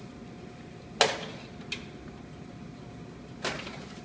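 Metal clanks of a baking sheet of scones going into an oven: a sharp clank about a second in, a light click, then a second clank near the end as the sheet meets the oven's wire rack.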